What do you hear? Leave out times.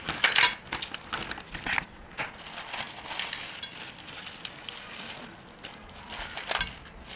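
Plastic bag crinkling as broken pieces of clay are shaken out of it, clinking and rattling onto a steel plate.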